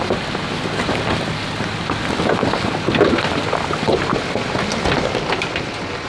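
Jeep Wrangler Rubicon's tyres crawling slowly over loose rocks and dry leaves: irregular crackling, pops and knocks as stones shift and crunch under the tread, with a louder cluster of knocks about halfway through.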